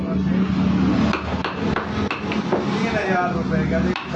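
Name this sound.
mallet and chisel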